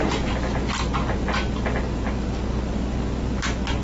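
A few quiet, scattered clicks and taps of computer keys and mouse buttons, several in the first second and a half and two more near the end, as a mouse that has stopped working is tried.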